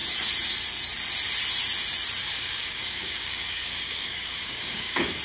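Floured kasseri cheese frying in hot olive oil in a small skillet: a steady, high sizzle.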